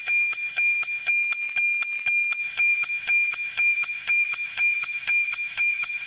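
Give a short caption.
NOAA-19 weather satellite's APT image signal, received by an RTL-SDR and FM-demodulated to audio.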